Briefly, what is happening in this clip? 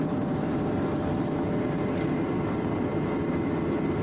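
Boeing 737-800 cabin noise while the airliner rolls on the ground: the CFM56 turbofan engines give a steady roar with several held hum tones over a low rumble.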